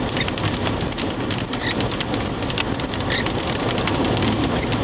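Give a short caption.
Rain pattering on a vehicle, with many sharp drop ticks over a steady low rumble.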